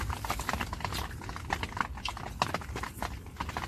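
Irregular light clicks and taps, several a second, over a low steady rumble.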